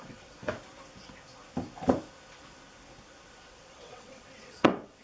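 A few sharp knocks and clunks as a blender's lid is pulled off its plastic jar and a glass mug and the jar are handled on a table, the loudest knock near the end. The blender motor is off.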